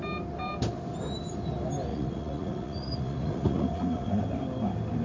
U de M, Medellín, Antioquia, Colombia - Viaje en metroplus desde estación Udem hasta belén
Sonido ambiente en el metro plus entre las estaciones Udem y Belén.
Coordenadas: 6°13'50.9"N+75°36'33.9"W
Sonido tónico: voces hablando, sonido de motor.
Señales sonoras: puertas hidráulicas abriendo, señal de abrir puertas, avisos por altavoces.
Grabado a la altura de 1.60 metros
Tiempo de audio: 3 minutos con 40 segundos.
Grabado por Stiven López, Isabel Mendoza, Juan José González y Manuela Gallego con micrófono de celular estéreo.